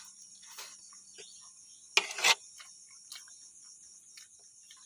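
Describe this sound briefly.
Crickets chirring steadily in the background, with scattered eating noises as instant noodles are slurped and chewed.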